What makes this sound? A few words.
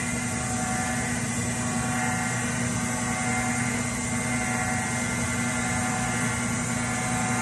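milling machine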